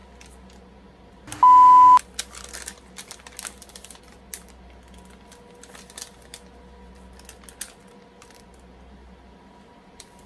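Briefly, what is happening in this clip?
Light, scattered clicks and crackles of a thin, crisp dried eel snack sheet being handled, over a faint steady hum.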